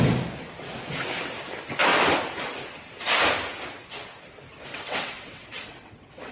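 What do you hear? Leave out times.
A large sheet of cardboard being handled and set down.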